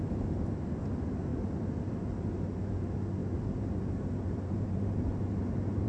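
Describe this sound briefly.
Steady cabin noise of a taxi cruising at expressway speed: a constant low hum under even tyre and road rumble.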